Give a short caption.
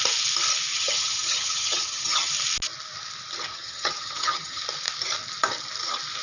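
Sliced onions sizzling in hot oil in a steel kadhai while a metal spatula stirs and scrapes them around the pan; the onions are just starting to brown.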